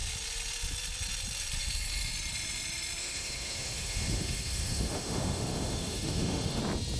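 Zip-line trolley running down the steel cable, its pulleys whining with a pitch that slowly rises as speed builds. Wind rushes over the microphone, growing louder from about halfway through.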